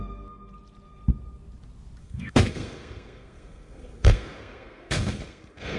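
Scattered gunfire: about five sharp, irregularly spaced shots, each trailing off in an echo, the loudest about four seconds in.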